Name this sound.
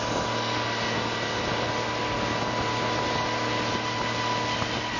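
tractor engine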